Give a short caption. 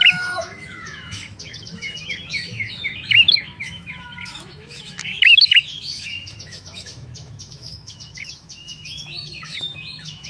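Prenjak calling.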